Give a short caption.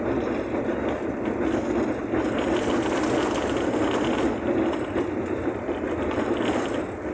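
Volkswagen Kombi motorhome driving on a dirt road, heard from inside the cab: steady engine and road noise.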